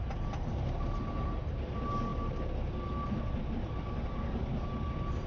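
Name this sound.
reversing alarm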